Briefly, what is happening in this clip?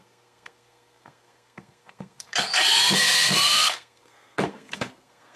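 Cordless drill backing out the screws of a ShurFlo RV water pump's pressure switch housing.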